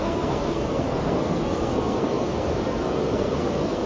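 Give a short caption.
Steady rush of river water, with white water spilling over a low weir.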